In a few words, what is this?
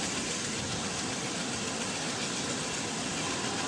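aircraft engine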